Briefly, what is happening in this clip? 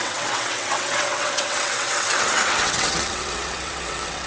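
A 1995 John Deere 450G crawler dozer's diesel engine running steadily after a cold start.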